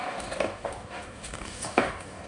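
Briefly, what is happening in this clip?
Large wicker basket scraping and knocking on a concrete floor as a baby monkey climbs into it and tips it.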